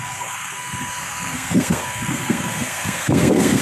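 Steady outdoor background noise, with low bumps about two seconds in and a louder run of them near the end.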